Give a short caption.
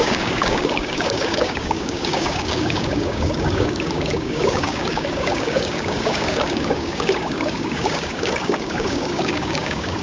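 River current rushing steadily past the wading angler, a constant hiss of moving water.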